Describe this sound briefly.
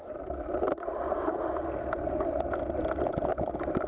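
Mountain bike riding over a dirt track: steady tyre and ride noise with a low rumble, broken by frequent sharp knocks and rattles from bumps in the trail.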